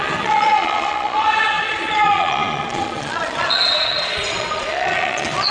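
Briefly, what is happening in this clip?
Basketball game sound in a large sports hall: voices throughout, with a basketball bouncing on the hardwood court.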